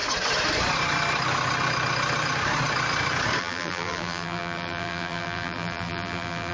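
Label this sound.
backhoe loader engine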